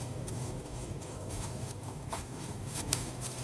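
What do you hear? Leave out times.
Small stiff-bristled brush scratching and dabbing liquid hardener onto the inside of a satin pointe shoe's toe box, a quick run of short scratchy strokes.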